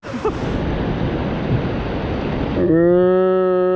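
Fast stream rushing and splashing over rocks. About three seconds in, a long, steady pitched tone comes in over it and holds to the end.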